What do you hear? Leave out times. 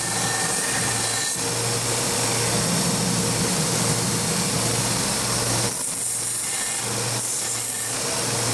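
Small bench belt grinder running, its abrasive belt grinding down a neck knife's epoxied handle: a steady motor hum under a loud sanding hiss, with brief breaks several times.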